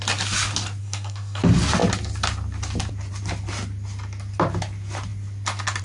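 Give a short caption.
Iron-on plastic covering film (Oracover) crinkling and rustling as it is handled and ironed onto a balsa wing, with a few sharp knocks.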